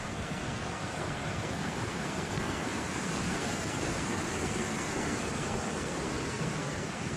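Small mountain stream rushing steadily over little cascades.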